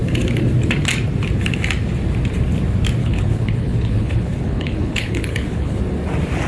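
The metal frame poles of a Marchway folding camping chair clinking and clicking against each other as the frame is folded and bundled together by hand. The clicks come in clusters over a steady low rumble.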